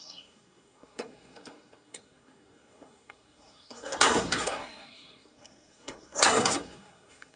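Handling knocks in a pickup bed while a cargo-box side pod is marked for drilling: a few light clicks, then two louder sharp clattering knocks about two seconds apart.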